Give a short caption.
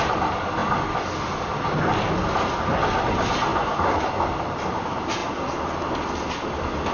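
Cabin noise of a ČD class 814.2 RegioNova diesel railcar under way: steady diesel and running noise with sharp knocks of the wheels over rail joints.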